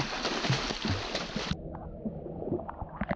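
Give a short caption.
Water splashing and sloshing right at a waterproof camera held at the surface as swimmers kick and splash.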